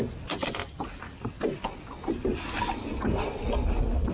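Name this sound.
boat handling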